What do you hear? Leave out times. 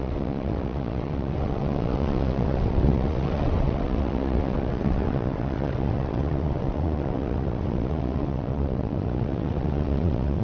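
Ocean surf washing over and against a low rock platform, with wind rumbling on the microphone.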